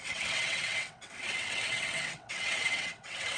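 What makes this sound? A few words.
wood lathe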